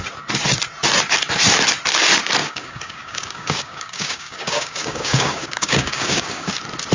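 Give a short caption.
Household items being handled and set into a plastic storage bin: a long string of sharp taps, knocks and rustles as packaged toilet paper rolls and boxed soap bars are placed and arranged.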